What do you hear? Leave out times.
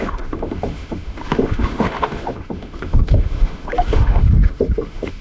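Kayak paddling: a double-bladed paddle dipping into the water and splashing with each stroke, with water running off the blades.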